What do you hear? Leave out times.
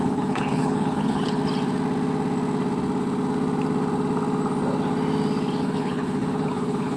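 An engine aboard a fishing boat running with a steady, even hum.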